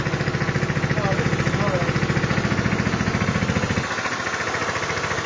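Small 100cc go-kart petrol engine idling with an even, rapid pulsing beat. There is a very brief break just after the start. About four seconds in, its low rumble falls away, leaving a thinner, higher hum.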